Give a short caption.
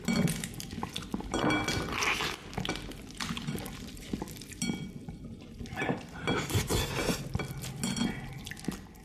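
Close eating sounds of soy-sauce marinated raw crab: crab shell crunching and being bitten, chewing, and spoons clinking against ceramic rice bowls, in irregular clicks and short bursts throughout.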